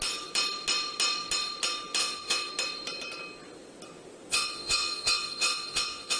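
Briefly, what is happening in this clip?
Hand-hammer blows on a red-hot knife blade on an anvil, each strike leaving a ringing tone.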